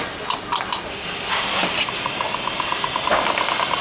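Hansen Mini-spinner electric spinning wheel with a WooLee Winder flyer running briefly to put more twist into the yarn: a few clicks, then a quick, even ticking for about two seconds.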